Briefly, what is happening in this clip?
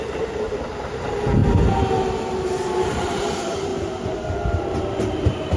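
JR West 207 series electric train pulling in and passing close by. It grows louder as it approaches.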